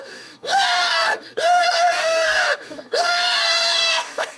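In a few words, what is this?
person screaming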